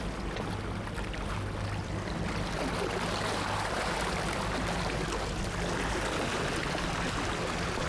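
Small waves washing and splashing among the boulders of a rock jetty, swelling twice, over a faint low steady hum.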